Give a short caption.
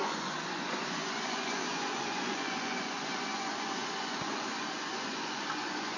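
Three iRobot Roomba robot vacuums running together on carpet: a steady whir of their motors and brushes that starts abruptly as the last one is switched on.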